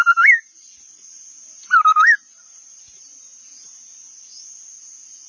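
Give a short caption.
Scimitar babbler calling.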